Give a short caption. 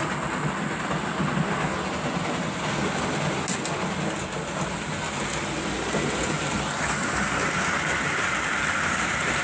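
Märklin H0 model SBB Crocodile electric locomotive running on the layout's track: a steady motor whine with wheels rattling over the rails.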